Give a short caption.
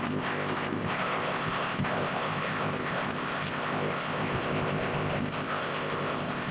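Diesel engine of a Caterpillar 120H motor grader running under load as it drives up onto the tilted bed of a self-loader truck.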